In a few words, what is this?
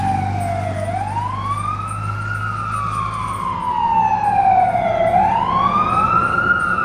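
siren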